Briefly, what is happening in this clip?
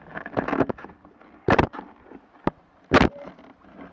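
Handling noise on an action camera's microphone.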